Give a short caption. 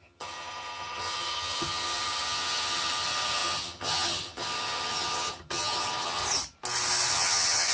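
Cordless drill/driver driving a 3D-printed plastic screw anchor into XPS foam board. A few soft clicks.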